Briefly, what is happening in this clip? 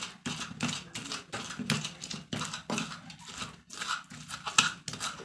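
Pestle crushing and grinding sliced shallots in a cobek mortar.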